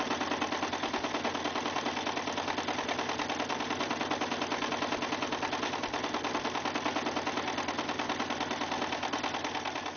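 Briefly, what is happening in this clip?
Reads 300 electric zigzag sewing machine stitching through a leather belt, its needle going up and down in a fast, even rhythm.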